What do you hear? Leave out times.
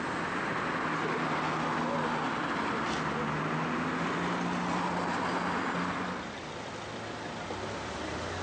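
Busy road traffic: cars driving past, with a steady rush of engine and tyre noise that swells several times as vehicles pass close and ebbs between them.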